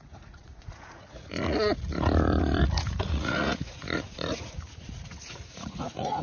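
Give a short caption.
Vietnamese pot-bellied pigs grunting as they eat.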